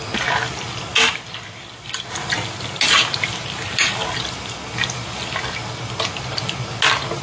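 A metal spoon stirring chickpeas, onion and tomato in water inside a pressure cooker: liquid sloshing and splashing, with about five sharp clinks of the spoon against the side of the pot.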